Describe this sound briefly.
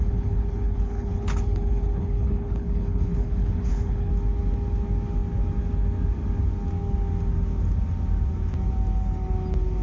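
Cabin noise of an Airbus A320-family jet during its landing rollout, ground spoilers up: a heavy, steady low rumble from the engines and the wheels on the runway.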